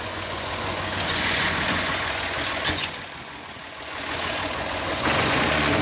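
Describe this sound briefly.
Massey Ferguson 255 tractor's diesel engine running, heard from inside the cab.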